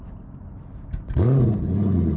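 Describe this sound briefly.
Boat motor running steadily as the boat moves over the lake, with a few sharp clicks.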